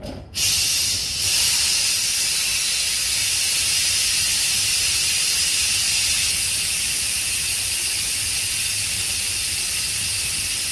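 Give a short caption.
Noxxa electric pressure cooker venting steam through its pressure-release valve to let the pressure out after cooking. Two short spurts come first.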